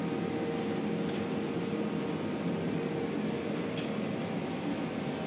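Steady low room noise of a buffet restaurant with a faint hum running through it. Two faint clinks come about one and four seconds in.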